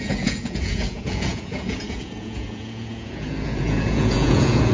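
Pittsburgh streetcars on museum track: first a car's wheels clicking sharply over rail joints as it moves away, fading out. About three and a half seconds in, a second car, Pittsburgh Railways 4145, rolls by close with a louder steady low hum.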